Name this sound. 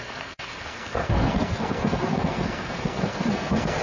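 thunder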